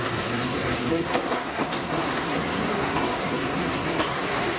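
Steady drone and hiss of running commercial kitchen equipment, with a low hum and a thin steady tone, and a few faint clicks.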